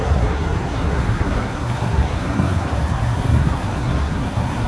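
Wind buffeting the microphone: an irregular, gusty low rumble. No siren tone is heard.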